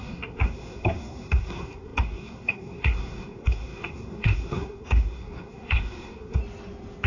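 Wooden rolling pin rolling out dough on a floured wooden board, knocking lightly against the board with each back-and-forth stroke, about three knocks every two seconds.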